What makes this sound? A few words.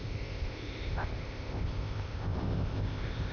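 ocean waves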